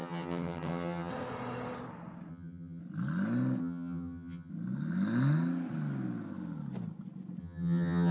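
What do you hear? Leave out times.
Parked cars' engines revved through their exhausts, one car after another, among them a Nissan Skyline R32 GTS-T's turbocharged straight-six.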